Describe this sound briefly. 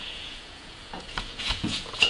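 Metal tongs and a knife clinking and scraping on a ceramic plate as a deep-fried battered fish fillet is set down and cut open: a handful of sharp, separate clinks.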